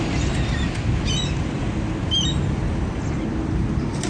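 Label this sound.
pigeon wings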